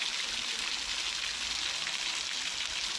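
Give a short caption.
Water from a small waterfall falling over a rock ledge and splashing steadily into a shallow rock pool, an even hiss of running and spattering water.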